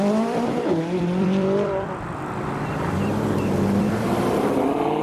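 McLaren sports car's twin-turbo V8 accelerating away, its pitch rising, with a gear change about half a second in, then pulling on more steadily. Another car's engine comes in near the end.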